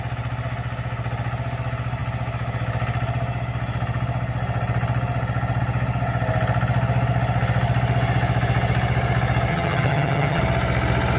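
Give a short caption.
Mahindra 24 HP mini tractor's diesel engine running steadily under load while it pulls a ridger through tilled soil. It grows steadily louder as the tractor drives closer.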